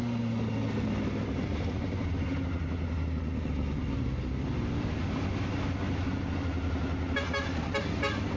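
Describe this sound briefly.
Kawasaki Ninja ZX-4RR's inline-four engine through an SC-Project exhaust, heard from on the bike: the revs climb and drop again and again as it shifts through the gears.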